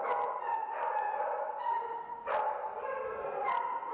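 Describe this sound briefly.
Many dogs in shelter kennel runs barking at once, loud and continuous, one bark overlapping the next without a break.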